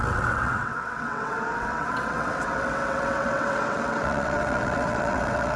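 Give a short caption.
Leister Hotwind System hot-air blower running.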